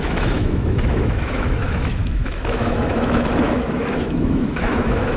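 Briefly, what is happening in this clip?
Mountain bike tyres rolling fast over packed dirt with wind on the GoPro microphone.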